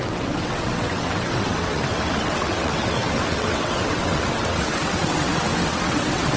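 Mountain stream tumbling over boulders in small cascades: a steady rush of water.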